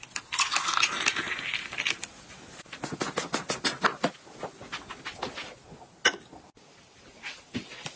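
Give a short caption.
Household handling sounds: many light clinks and knocks of glassware and dishes.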